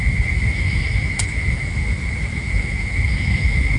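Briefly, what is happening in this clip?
Crickets trilling at night: one steady, unbroken trill.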